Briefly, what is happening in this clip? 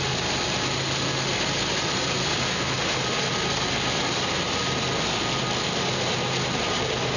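Several BNSF diesel-electric locomotives hauling an eastbound double-stack intermodal train up the grade, their engines a loud, steady low drone under load as they pass, with the rolling noise of the stack cars following.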